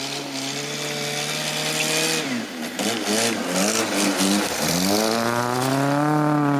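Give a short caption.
A car driven hard on a snowy field, its engine rising in pitch as it accelerates.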